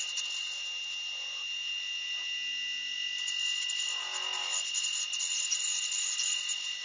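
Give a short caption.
A small DIY lathe built on a CNC rotary axis, its spindle running with a steady high whine while a cutting tool turns a brass rod.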